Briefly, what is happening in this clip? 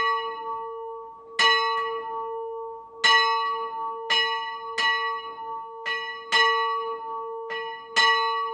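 Small bronze swinging church bell, about 44 kg and 405 mm across, with its strike note on B (h²). It is rung up.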